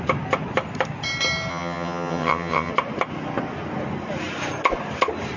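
Meat cleaver chopping grilled meat on a wooden block in quick runs of sharp strokes, about three or four a second, with short pauses between runs. A brief metallic ring comes about a second in, over a steady background din.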